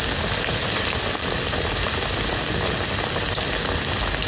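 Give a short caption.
Food deep-frying in hot oil in a wok.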